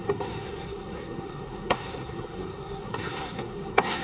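Kitchen knife scraping sliced green onions off a wooden cutting board into a pot: several short rasping scrapes and a few sharp taps, over a steady low hiss.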